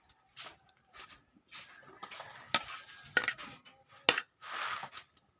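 A metal ladle scraping and knocking against a basin and a large wok as sliced fishballs and kikiam are scooped onto noodles. There are several sharp knocks, the loudest about four seconds in, between short scraping sounds.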